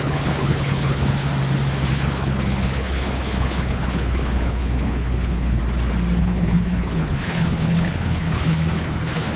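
Small outboard motor on an inflatable boat running steadily, a low hum whose pitch shifts slightly a few times, with water and wind noise over it.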